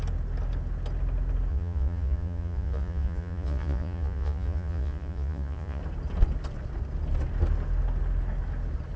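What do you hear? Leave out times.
Off-road vehicle driving on a dirt road: a steady low engine and road drone.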